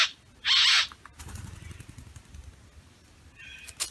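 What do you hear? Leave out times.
Male satin bowerbird calling at its bower.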